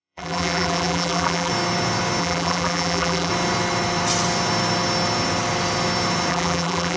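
Steady drone of forge-shop machinery around a hydraulic forging hammer, with several steady whining tones and no hammer blows, starting under half a second in. A short hiss sounds about four seconds in.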